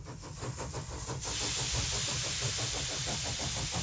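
A steam engine running with a low, fast, even beat, joined suddenly about one and a half seconds in by a loud, steady hiss of steam.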